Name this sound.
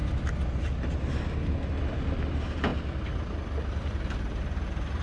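truck engine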